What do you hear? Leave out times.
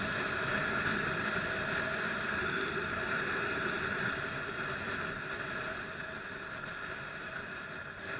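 Motorcycle engine running at freeway speed, with wind rushing over a helmet-mounted camera.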